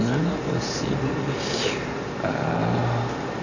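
Low, indistinct voices muttering, in two short stretches with a few hissed s-sounds between them; no sound from the projected video's singing is heard.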